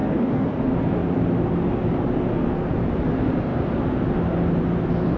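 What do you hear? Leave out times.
Taiwan Railway passenger train at the platform: a steady mechanical hum and rumble holding a few low steady tones.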